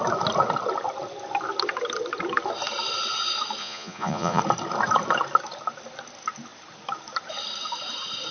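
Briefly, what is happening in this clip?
Scuba regulator breathing heard underwater.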